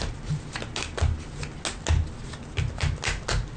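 A deck of tarot cards being shuffled by hand, making a string of irregular crisp clicks and snaps as the cards slap together.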